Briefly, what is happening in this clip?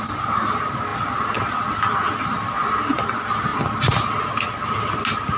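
Handling noise from a hand-held phone camera.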